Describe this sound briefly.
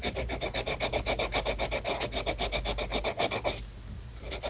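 Colored pencil shading on sketchbook paper: spells of quick back-and-forth scratchy strokes broken by short pauses.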